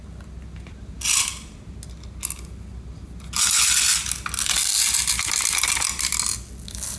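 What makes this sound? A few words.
toy mechanism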